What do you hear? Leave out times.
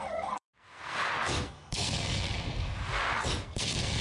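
A siren in a fast yelp.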